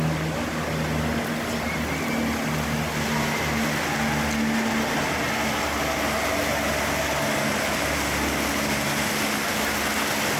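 Outdoor ambience: a steady rushing noise with a low rumble, and faint indistinct voices.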